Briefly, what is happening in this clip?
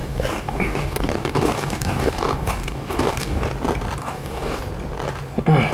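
A dry black tortilla chip, the Paqui One Chip Challenge chip, being bitten and chewed.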